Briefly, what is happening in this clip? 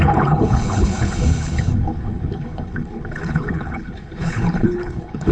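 Scuba diver's regulator breathing underwater.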